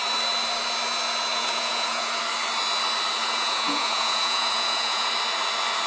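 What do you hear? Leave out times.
Electric heat gun running steadily, a constant fan noise with a thin high whine, heating a dent in an aluminum panel to relax the metal for pulling.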